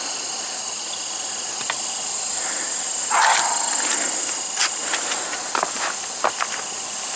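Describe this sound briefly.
Footsteps on the wooden ties of a railroad trestle.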